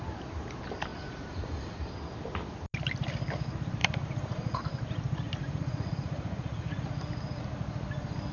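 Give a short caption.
Water splashing and sloshing in a pan as whole red fish are rubbed and washed by hand.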